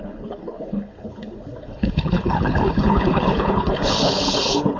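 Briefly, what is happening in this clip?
Scuba diver's breathing through a regulator, heard underwater.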